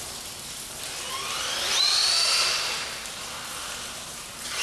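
Brushless electric motor of a 2S RC truck whining as it accelerates: the pitch rises to a peak about two seconds in, then fades as the truck runs off. A second rising whine comes near the end. Under it is a steady hiss of rain.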